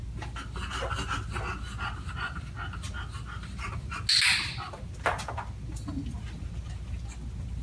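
A bulldog panting, then about four seconds in one sharp, loud click from a training clicker, followed a second later by a fainter tap.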